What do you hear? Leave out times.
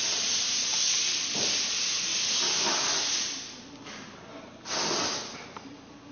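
Compressed air hissing from a handheld pneumatic lock ring tool as its trigger is worked.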